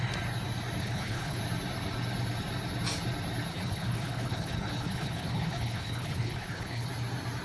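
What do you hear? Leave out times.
Homemade magnet-coupled flywheel machine running steadily, its small 12 V electric motor, crankshaft and heavy flywheel spinning at speed with a steady low drone and a few faint ticks.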